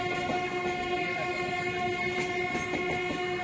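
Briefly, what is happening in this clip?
Train horn sounding one long, steady blast at a single pitch, over the rumble and clatter of railway coaches moving past.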